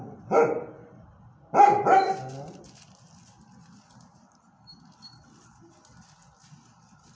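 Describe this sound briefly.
A dog barking.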